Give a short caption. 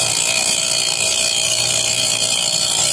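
CNC router spindle with a fly cutter skimming the top face of a hardwood block.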